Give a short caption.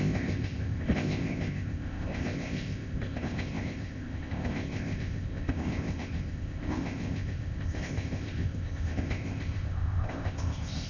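Coal hopper cars of a Norfolk Southern freight train rolling past, their wheels clicking over the rail joints in a steady, regular clickety-clack.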